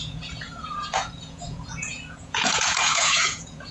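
Hard plastic clicks and rattling as the lid of a small plastic container-style display box is taken off: one click about a second in, then a quick burst of clicks and rattles about two and a half seconds in, lasting about a second.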